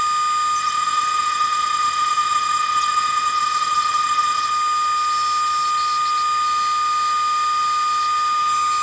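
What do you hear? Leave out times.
Knifemaker's belt grinder running at speed, giving a loud steady high-pitched whine with a hiss of belt noise.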